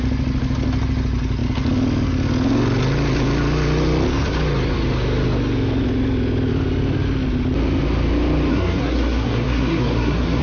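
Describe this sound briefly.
A vehicle engine running under way, its pitch rising and falling a few times as the revs change.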